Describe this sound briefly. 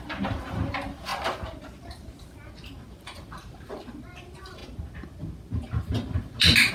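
Wire dog crate rattling and clanking as its metal door is swung and the dog shifts inside: a string of separate sharp metallic clicks and knocks.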